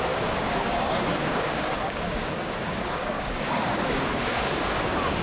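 Sea surf washing onto a sandy beach in a steady rush, with wind buffeting the microphone.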